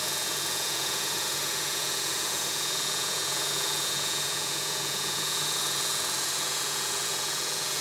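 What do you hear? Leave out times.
2x42 belt grinder running steadily, its abrasive belt grinding a steel strip with a continuous high hiss over a low motor hum.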